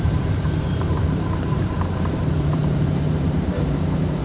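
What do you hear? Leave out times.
Steady low hum of a car engine and the surrounding traffic, heard from inside the cabin while creeping in a traffic jam.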